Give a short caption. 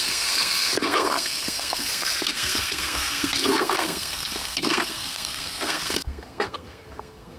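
Chicken wings and curry paste sizzling in oil in a metal pot while a spatula stirs them, scraping and knocking against the pot.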